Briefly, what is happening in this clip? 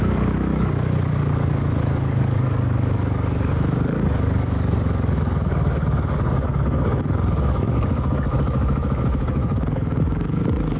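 Supermoto motorcycle engine heard from on board while riding, its pitch climbing and dropping again and again as it accelerates and changes gear.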